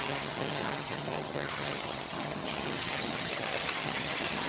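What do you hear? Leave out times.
Loud, steady rustling and rubbing of thick inflatable vinyl close against the microphone as a person crawls around inside a giant inflatable ball.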